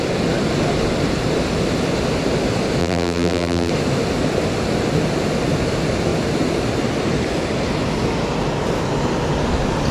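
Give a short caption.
Steady rush of a small creek waterfall pouring into a plunge pool, an even, unbroken water noise.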